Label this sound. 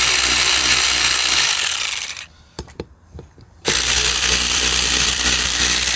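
electric ratchet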